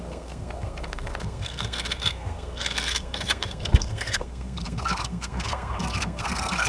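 Craft knife shaving and scraping a small carved wooden piece: a quick run of short, scratchy strokes that grows denser about a second in, with a light knock near the middle.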